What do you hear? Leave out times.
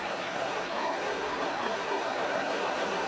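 Vectrax GS-20 vertical milling machine running with its spindle turning: a steady mechanical hum with whining tones.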